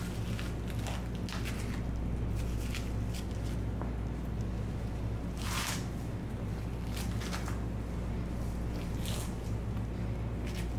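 Knife cutting through the fat and membrane of a raw wagyu beef round, with the wet sounds of gloved hands pulling the meat apart: short, scattered slicing strokes, the longest and loudest about five and a half seconds in, over a steady low hum.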